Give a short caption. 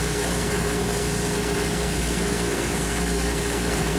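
Tow boat's engine running steadily at towing speed over a steady hiss of wash and wind.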